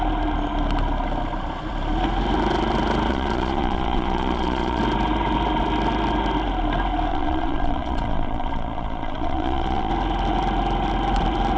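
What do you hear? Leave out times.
Vehicle engine running while driving on city roads, its pitch rising and falling several times as the speed changes, over a steady low rumble.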